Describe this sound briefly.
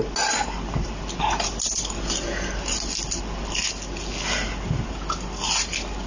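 Close-up eating of cooked brown crab: quiet chewing, with scattered short clicks and scrapes of a metal spoon against the crab shell and plate.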